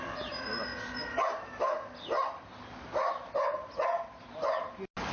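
A dog barking, about seven sharp barks in quick succession, then the sound breaks off abruptly near the end.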